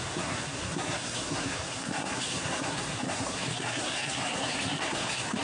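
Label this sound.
horse hooves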